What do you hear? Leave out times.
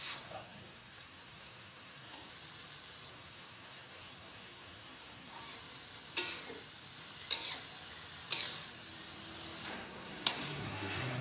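Chinese cabbage with shrimp and tomato stir-frying in a wok: a steady sizzle, with a metal spatula clinking and scraping against the pan a handful of times.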